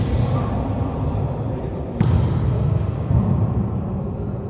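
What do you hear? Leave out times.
Volleyball being played in a reverberant gym.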